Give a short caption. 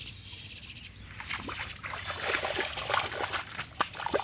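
A large hooked fish flopping and slapping on a wet muddy bank.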